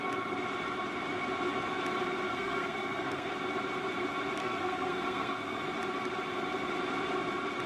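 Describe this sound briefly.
Vevor diesel air heater running hard as its fuel supply is turned up toward high: a loud, steady whir of the fan and burner carrying several steady tones, with faint regular ticks.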